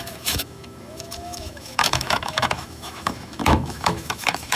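Plastic top cover of a D-Link DIR-822 router being pressed onto its base by hand, with light rubbing and then a run of sharp clicks and knocks as the housing clips snap into place, starting about two seconds in and loudest a little past halfway.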